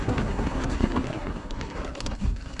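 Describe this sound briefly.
Mountain bike ridden along a dirt trail: steady tyre noise with rattles and sharp clicks from the bike over rough ground, and heavy wind rumble on the microphone.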